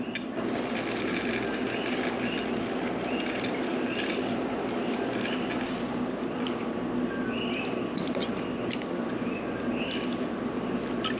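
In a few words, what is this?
utensils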